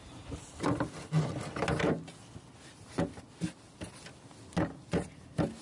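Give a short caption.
Plastic engine cover being fitted back over the V6 and pressed onto its mounts.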